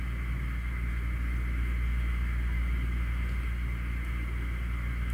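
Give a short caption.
Steady low background hum with a thin, faint high whine, unchanging throughout, with a few faint scattered ticks.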